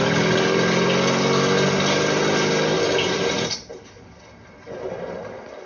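Steady rain on a wet street with a low, even drone underneath, both cutting off suddenly about three and a half seconds in. Near the end, quieter scratching of a pen writing on a paper card.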